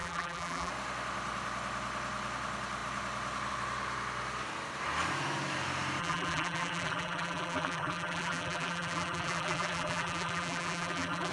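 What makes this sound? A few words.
straddle carrier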